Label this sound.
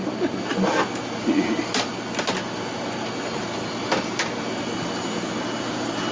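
knocking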